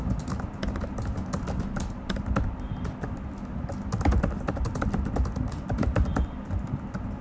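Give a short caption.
Fast, continuous touch-typing on a laptop's low-profile chiclet keyboard: a dense, uneven run of quick key clicks with no pauses.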